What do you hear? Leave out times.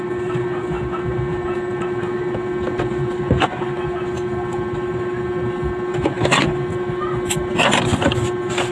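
A steady mid-pitched electrical hum, with a dozen or so sharp clicks and taps scattered over it. The taps come in small clusters.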